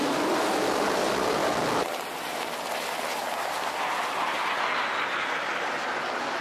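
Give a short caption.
A jet aircraft flying low past the carrier, its engine whine falling in pitch as it swells into a loud rush of jet noise.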